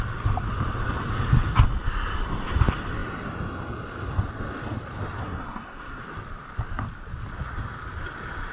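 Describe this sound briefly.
Sea waves surging and washing over a rock ledge, with wind buffeting the microphone.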